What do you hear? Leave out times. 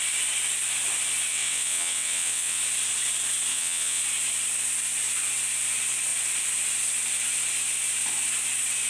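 A bath scrubber rubbing over soapy skin, rasping on and off, with a few short clicks, over a steady low hum and hiss.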